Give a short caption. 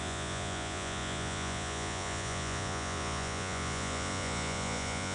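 Kubota tractor's diesel engine running steadily as it pulls a rotary tiller through wet mud. It grows gradually louder as the tractor comes closer.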